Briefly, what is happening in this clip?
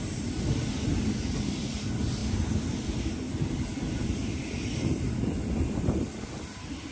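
Container freight train's wagons rolling past close by: a steady rumble and clatter of wheels over the track, with brief high wheel squeals here and there.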